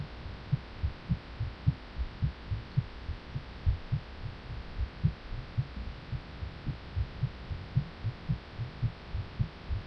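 A woman's fast heartbeat: a rapid, even run of low thumps over a steady hiss. The uploader felt unwell after taking cough medicine while sick.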